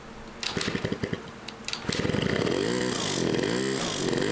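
Two-stroke Yamaha Zuma scooter engine kick-started: a few irregular firing strokes, then it catches about one and a half seconds in and runs with its revs rising and falling unevenly. The engine is running poorly; the owner suspects a cheap carburettor and stale fuel.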